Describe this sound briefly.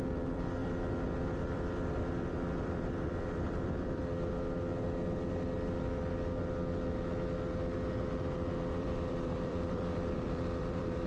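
Motorcycle engine running at a steady cruising speed, its hum holding one pitch, under heavy wind rush on the microphone.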